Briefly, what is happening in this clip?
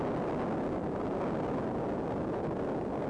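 Loud, steady rush of wind buffeting the microphone of a glasses-mounted camera on a moving bicycle, an unbroken noise with no pitch to it.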